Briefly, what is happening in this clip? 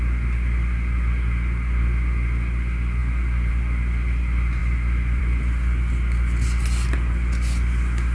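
Steady low hum with a few faint, short clicks and rustles as a yarn needle is worked through crocheted stitches by hand.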